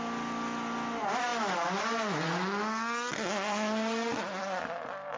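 A rally car's engine holds steady revs, then about a second in its revs dip and climb several times with tyre noise over the top. It fades near the end.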